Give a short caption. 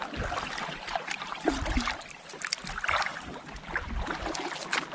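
A kayak being paddled: paddle strokes splashing and dripping, with clicks and occasional low thumps against the plastic hull.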